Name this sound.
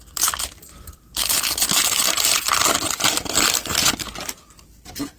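card pack wrapper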